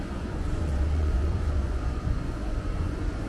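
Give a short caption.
Road traffic.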